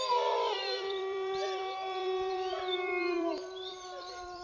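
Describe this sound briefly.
Wolf howling.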